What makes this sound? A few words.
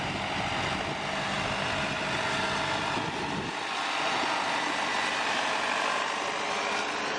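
tractor engine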